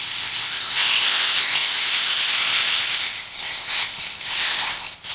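Granulated sugar poured into a dry metal kadai: a steady hiss of grains hitting and sliding on the metal, loudest about one and a half seconds in and thinning out near the end.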